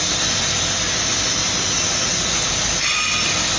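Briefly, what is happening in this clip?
Steady hissing background noise.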